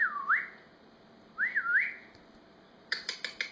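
A person whistling two short phrases, each a single pitch that rises, falls and rises again, about a second and a half apart. Near the end comes a quick run of about six sharp clicks.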